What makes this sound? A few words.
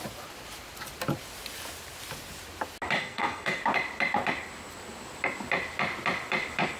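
hammer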